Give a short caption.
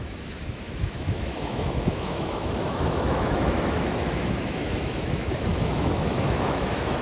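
Ocean surf breaking on a sandy beach.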